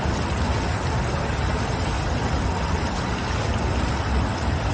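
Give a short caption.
Single-jet fountain splashing steadily as its water column falls back into the pool, with a constant low rumble underneath.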